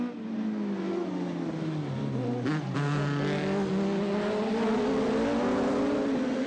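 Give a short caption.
Several autocross buggies' engines revving hard together. The pitch climbs under acceleration and drops back at each lift or gear change, again and again, as the buggies chase each other through the corners.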